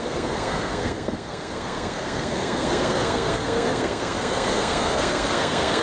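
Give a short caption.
Iguaçu Falls: a steady rush of heavy falling and churning water, with wind on the microphone.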